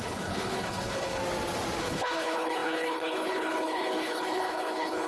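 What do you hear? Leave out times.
BNSF diesel locomotives' multi-chime air horn blowing the grade-crossing signal: long, long, short, long.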